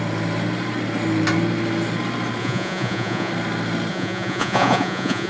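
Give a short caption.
Bobcat skid-steer loader's engine running steadily as it digs.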